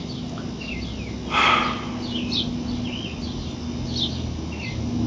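Small birds chirping and calling on and off, short high chirps scattered throughout over a faint steady hum. A brief breathy whoosh comes a little over a second in.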